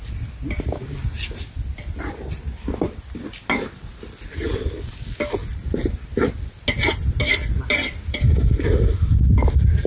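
A wooden spoon stirring sauce in an aluminium cooking pot, with scattered light taps and scrapes of spoon against pot. A louder low rumble comes in near the end.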